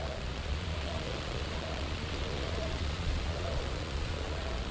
Tandel, Luxemburg - Longsdorf, wind coming up the hill
An einem windigen Sommertag. Der Klang des Windes der den Berg hinaufweht und das Rascheln der Blätter der Bäume und Büsche.
At a windy summer day. The sound of wind coming up the hill and the rattling of leaves from the bushes and trees
7 August 2012, ~13:00